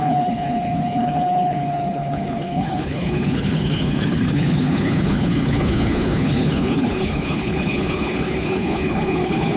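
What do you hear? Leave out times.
Whine of the Voith DIWA 864.3 automatic gearbox in a 2008 MAN Lion's Classic city bus, heard from inside the passenger cabin over the low running of its MAN E2876 CNG engine.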